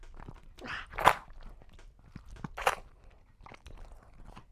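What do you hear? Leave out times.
Close-miked eating by hand: chewing and wet smacks at the lips over mouthfuls of fufu with slimy okra soup and mackerel, in irregular sharp clicks.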